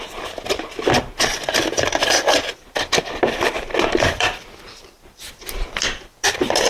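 Cardboard packaging being handled: a white card insert scraping and rubbing against the sides of a cardboard gift box as it is worked out, with short taps and clicks as it is set down on a wooden table. A brief pause about four and a half seconds in.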